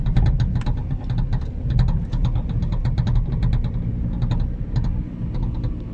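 Off-road vehicle driving on a rough dirt and gravel track, heard from inside the cab: a steady low engine and road rumble with frequent sharp clicks and knocks as it jolts over the bumps.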